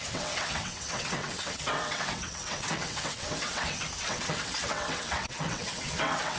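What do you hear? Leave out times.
Vertical cartoning machine running while it packs cosmetic tubes into folding cartons: a steady mechanical hiss and rattle.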